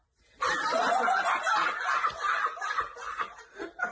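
A man laughing hard in quick bursts, starting about half a second in and trailing off into smaller chuckles near the end.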